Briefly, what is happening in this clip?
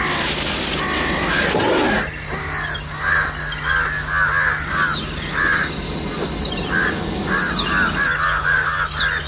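Crows cawing repeatedly in a string of short harsh calls, with higher chirps from smaller birds: the alarm commotion birds raise around a crested serpent eagle.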